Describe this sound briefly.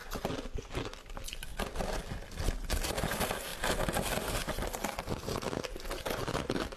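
Crushed white ice being bitten and chewed, a dense, steady run of crackling crunches.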